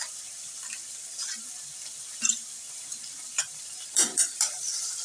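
Steel spoon stirring spice powders and water into a paste in a small stainless steel bowl: soft scrapes about once a second, then three sharp clinks of spoon on bowl in quick succession about four seconds in.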